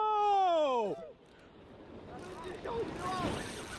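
A man's long excited shout of "go!", falling in pitch over about a second, from an angler who has just hooked a fish. After it comes a rising rush of surf and wind noise, with fainter shouts in it.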